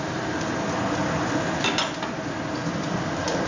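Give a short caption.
Chopped garlic and shallots sizzling steadily in hot oil in a non-stick wok, frying until fragrant.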